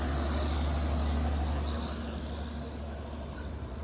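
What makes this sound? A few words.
truck engine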